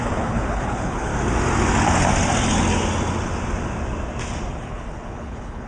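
Road traffic: a car passes along the street, its tyre and engine noise swelling to its loudest about two seconds in and then fading away.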